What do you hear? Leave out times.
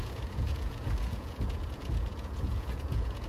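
Gusty wind, heard from inside a car's cabin: a low rumble that swells and drops irregularly, with a faint hiss above it.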